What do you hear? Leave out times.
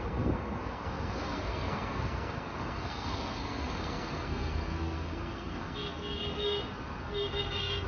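Street traffic noise of passing cars.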